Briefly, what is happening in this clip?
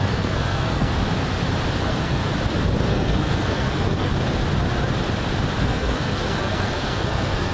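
Thunderstorm wind and rain as a steady rushing noise, with wind catching the microphone.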